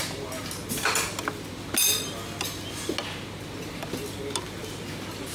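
Metal spoon stirring a drink in a plastic cup, giving a handful of light clicks and clinks against the cup, with one louder ringing clink about two seconds in. A steady low hum runs underneath.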